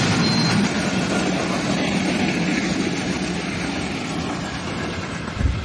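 Broad-gauge passenger train coaches rolling past, a steady rumble of wheels on the track that slowly fades, with a few low thumps near the end.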